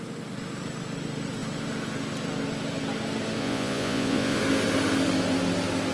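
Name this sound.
vehicle engine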